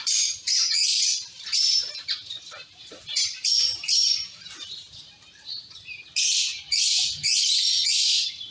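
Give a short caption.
A colony of zebra finches calling.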